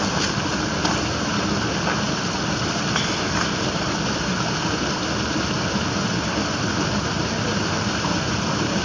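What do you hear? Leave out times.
A steady rushing noise, even from low to high pitch.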